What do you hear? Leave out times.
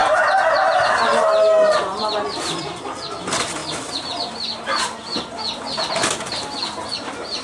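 Chickens calling in the yard.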